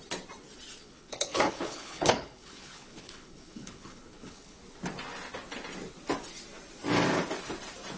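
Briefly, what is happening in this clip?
Hard household objects knocking and clinking as they are handled.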